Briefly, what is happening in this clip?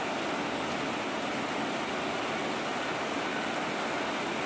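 Heavy tropical rain falling steadily, a dense even hiss, with water streaming off the edge of a metal roof awning.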